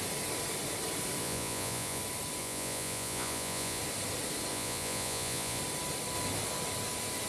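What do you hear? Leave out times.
Leisuwash touchless automatic car wash machine running its wash cycle.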